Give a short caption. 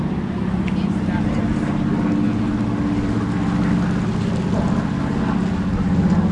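Seaside ambience: wind buffeting the microphone, small waves washing against rocks, and distant beachgoers' voices.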